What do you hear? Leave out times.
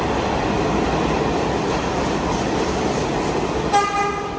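R211T prototype subway train rumbling as it approaches along the station track.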